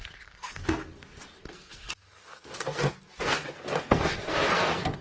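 Plastic bait tubs and bags being handled and moved about on a van floor: a knock about half a second in and another about two and a half seconds in, then a couple of seconds of scraping and rustling.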